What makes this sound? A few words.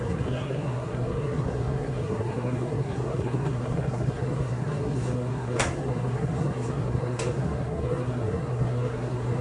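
machinery hum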